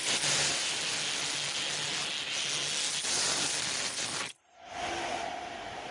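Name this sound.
ultrasonic welder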